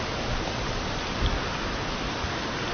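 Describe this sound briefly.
Rain falling steadily, a dense even hiss with a low rumble underneath.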